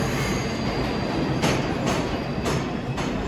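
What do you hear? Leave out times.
R142/R142A New York subway train running through the station: a steady rumble of wheels on rail with a few sharp clicks as the wheels cross rail joints, and faint high wheel squeal.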